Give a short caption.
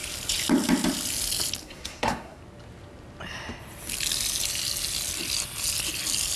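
Kitchen tap running water into a sink, with a few clusters of knocks and clatters from things handled at the sink.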